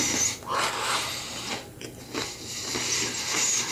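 A person biting and chewing an Oreo sandwich cookie: faint crunching and mouth sounds, with a few louder crunches.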